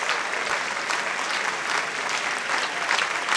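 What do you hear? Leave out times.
Audience applauding after a live performance.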